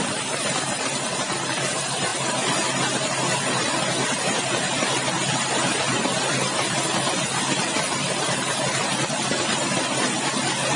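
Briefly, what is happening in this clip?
Large sawmill band saw running and ripping a bengkirai (Shorea laevis) hardwood timber: a steady, loud mechanical noise with a strong high hiss from the blade in the wood.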